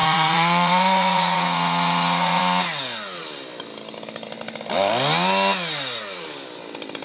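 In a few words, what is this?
chainsaw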